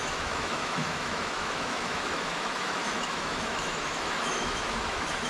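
Small stream flowing steadily over a shallow riffle under a bridge, a constant rush of water. Brief faint high ringing tones come just at the start and again about three and a half seconds in.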